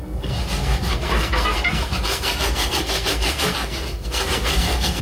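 Soft bristle brush scrubbing the soapy knit upper of a sneaker in rapid, scratchy strokes. A dull thump near the end.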